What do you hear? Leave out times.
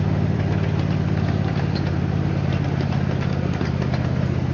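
Ride-on miniature railroad train under way along its track, with the steady low drone of the locomotive's engine.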